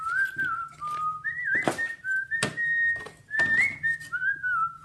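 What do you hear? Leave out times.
A person whistling a wandering tune that ends on a long held note.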